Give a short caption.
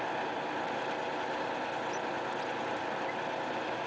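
MAZ snowplow truck's diesel engine running steadily under way, heard from inside the cab as a constant drone with steady mechanical whine and road noise.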